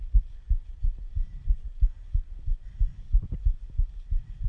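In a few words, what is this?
camera handling noise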